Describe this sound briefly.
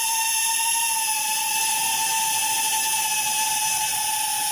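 Small quadcopter drone's electric motors and propellers whining steadily.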